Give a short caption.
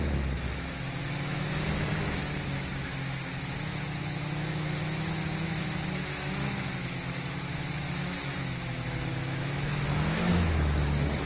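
A DIY 330-size quadcopter's brushless motors and propellers whining, heard from the camera on board. The pitch rises and falls as the throttle changes.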